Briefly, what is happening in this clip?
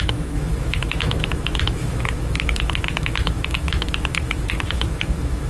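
Continuous fast typing on a Monsgeek M1 mechanical keyboard with Gateron Quinn heavy tactile switches, tape-modded with plate foam and a PE sheet: a dense, rapid stream of key clicks and bottom-outs.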